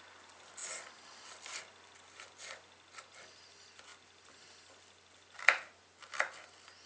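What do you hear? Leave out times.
A knife dicing an onion on a cutting board: quiet, irregular taps and cuts.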